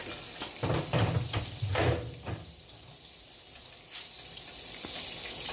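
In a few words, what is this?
kitchen clatter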